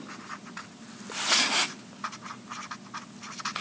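Marker pen writing on paper: faint scratching strokes, with one longer, louder stroke about one and a half seconds in.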